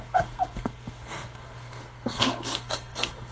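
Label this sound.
dog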